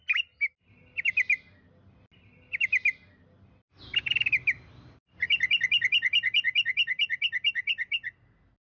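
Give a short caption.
Yellow-vented bulbul singing loudly.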